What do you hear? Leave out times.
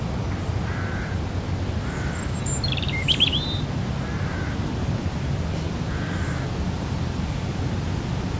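Outdoor ambience of birds calling.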